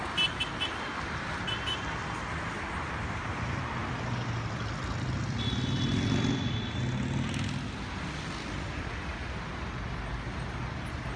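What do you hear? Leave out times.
City street traffic.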